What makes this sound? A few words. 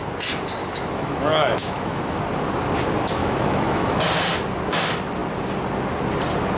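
ratchet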